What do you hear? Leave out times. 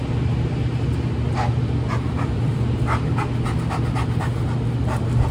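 Beehive boxes and frames being handled: runs of quick clicks and a few dull thumps over a steady low hum.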